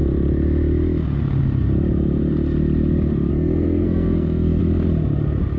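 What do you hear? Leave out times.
KTM EXC four-stroke single-cylinder enduro bike engine running on a trail ride, its note rising and falling with the throttle, heard up close from a camera on the bike.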